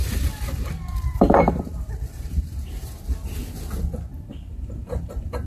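Light clinks and knocks of a portable propane stove and its metal tripod stand being handled and taken apart. One louder, short sound comes a little under one and a half seconds in, and a few small clicks follow near the end.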